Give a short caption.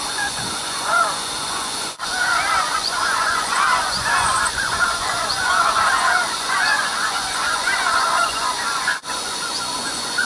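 A flock of wild geese honking in a dense, overlapping chorus of many short calls, with no pause: Middendorff's bean geese (Anser fabalis middendorfi), with greater white-fronted geese among the callers.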